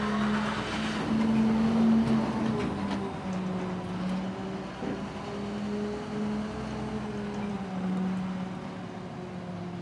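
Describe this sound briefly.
Diesel engine of a CCC/Heil 5000 rear-loader garbage truck pulling away, its pitch rising and falling several times as it gathers speed.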